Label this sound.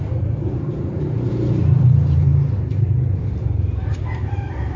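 chicken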